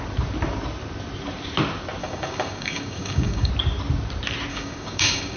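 Plastic long-nozzle gas lighter being handled and fitted back together by hand: light clicks and handling noise, with one sharp click about four and a half seconds in.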